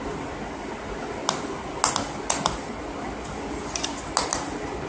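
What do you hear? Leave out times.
Small tactile push buttons on a breadboard clicking under a finger, in irregular single and paired clicks.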